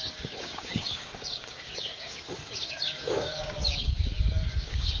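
Small birds chirping, many short high chirps repeating at irregular intervals.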